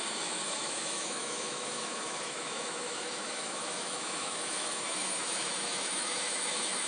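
Steady hiss of Axxair orbital TIG tube-to-tubesheet welding heads running on a heat-exchanger tubesheet, with a faint steady tone under it.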